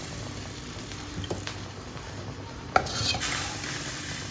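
A serving utensil clicking and scraping against a pan and plate as cooked chicken feet adobo is dished out, with a few sharp clicks, the loudest about three seconds in, and a brief hiss just after it.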